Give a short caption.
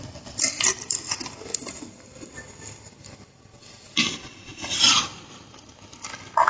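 Thin pieces of gym chalk crushed between the fingers into a bed of chalk powder: sharp, crisp crunches and snaps in three bursts, with a softer powdery crumble in between.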